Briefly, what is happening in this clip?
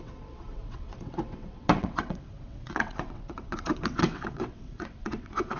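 Hard plastic parts of a new juicer being handled and fitted onto its body: bursts of quick clicks and clatter with short pauses between them.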